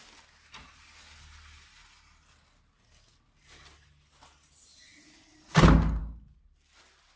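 Wooden apartment door being unlatched, with a few faint clicks and rustles, then slammed shut once about five and a half seconds in with a loud thud.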